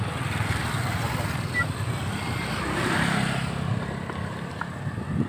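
Small motorcycle engines running steadily with road noise as the bikes ride along; the sound swells about two and a half seconds in, then eases.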